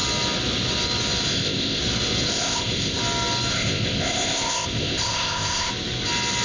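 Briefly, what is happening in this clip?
Table saw running and cutting continuously into the edge of a glued-up hardwood table top as the round blank is turned on a circle-cutting jig. A steady motor and blade drone.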